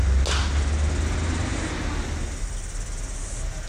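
A cricket bat striking a ball once, a single sharp crack about half a second in, over a low outdoor rumble that fades away.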